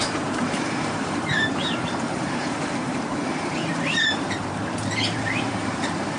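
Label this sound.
lorikeet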